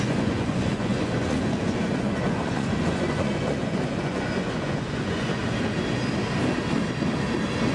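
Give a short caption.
Loaded freight cars of a long CN freight train rolling past at about 20 mph: a steady rumble of steel wheels on rail, with rhythmic clicking as the trucks cross rail joints.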